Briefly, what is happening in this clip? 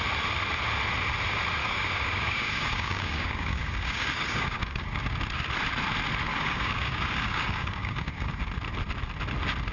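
Jump plane's engine drone in the cabin.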